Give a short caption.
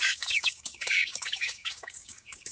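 A flock of Red Ranger broiler chickens moving about in a wire-mesh chicken tractor: many small scratching and pecking clicks on wood-chip mulch, with soft clucks and short chirps.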